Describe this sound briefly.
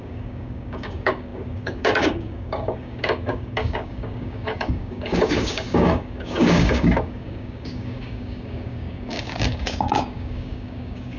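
Rubber stub antennas clacking against each other and scraping and clicking on the brass SMA connectors of a 64-port SMS modem pool as they are screwed on, in irregular bursts of clicks and rattles.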